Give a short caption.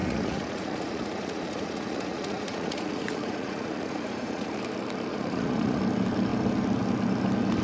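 Sun distributor tester's drive motor turning a 1967 Oldsmobile 4-4-2 distributor at about 200 RPM.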